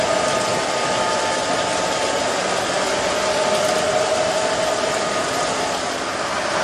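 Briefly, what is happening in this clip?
N scale model train running on the layout.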